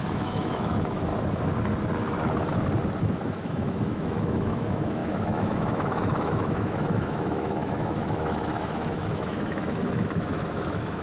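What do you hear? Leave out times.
An engine running steadily: a continuous drone that neither stops nor changes much in loudness.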